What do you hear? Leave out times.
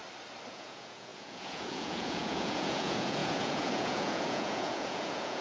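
Small waves breaking and washing up a sandy beach.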